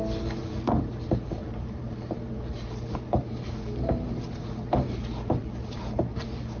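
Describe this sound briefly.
Chin chin dough being kneaded by hand in a plastic mixing bowl.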